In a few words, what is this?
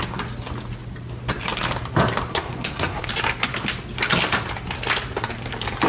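bag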